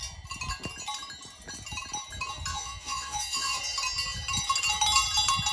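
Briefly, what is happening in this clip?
Many bells worn by grazing Alpine goats and cows, clanking and ringing irregularly and overlapping as the animals move and feed, with a few low rumbles now and then.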